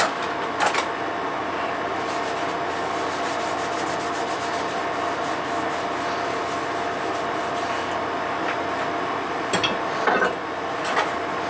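Gloved hand rubbing boiled linseed oil into a wooden axe handle, over a steady hum. A few sharp knocks come about half a second and half a second in, and again around nine and a half to ten and a half seconds in.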